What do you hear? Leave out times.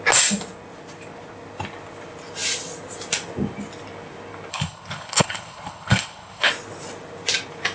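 Plastic clicks and knocks of a laptop being handled.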